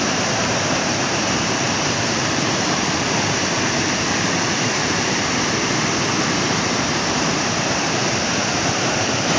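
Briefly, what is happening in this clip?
Creek water cascading fast over sloping rock slabs: a loud, steady rushing roar.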